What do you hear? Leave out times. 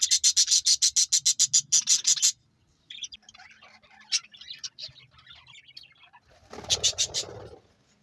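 Budgerigars chirping and chattering.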